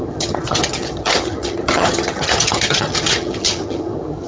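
Craft ribbon and supplies being handled: irregular crinkling and rustling with light clicks and taps, loudest about two seconds in.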